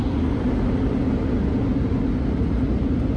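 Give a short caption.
Touchless car-wash dryer blowers blasting air over the car, heard from inside the cabin: a loud, steady rush of air over a deep rumble.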